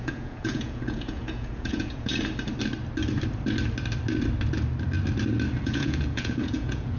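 Black popcorn kernels popping inside a covered pot: rapid, irregular pops against the lid and pot walls, over a low steady rumble.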